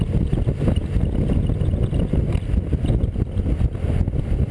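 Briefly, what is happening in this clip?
Wind buffeting the microphone of a camera mounted on a moving vehicle, over a steady engine drone as it rides at road speed.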